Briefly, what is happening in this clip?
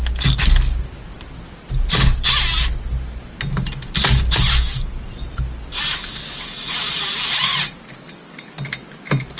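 Cordless driver with a long extension spinning out the bolts of a temporary block-off plate on a chainsaw cylinder, in several short bursts of motor whir and clatter.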